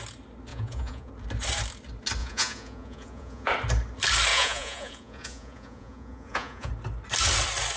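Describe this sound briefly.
Cordless drill-driver running in several short bursts as it spins bolts out of a small Briggs & Stratton engine, with sharp clicks and clinks of metal between the bursts.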